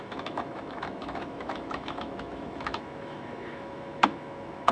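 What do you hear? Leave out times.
Typing on a computer keyboard.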